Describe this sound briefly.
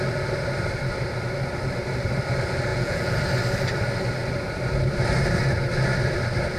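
Motorcycle engine running steadily at road speed, as heard by the rider.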